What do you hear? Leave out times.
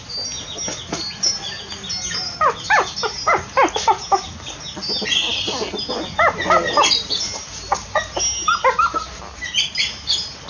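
A litter of young puppies nursing from their mother.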